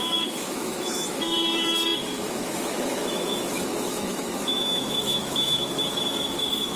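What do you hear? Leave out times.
Street traffic din with vehicle horns.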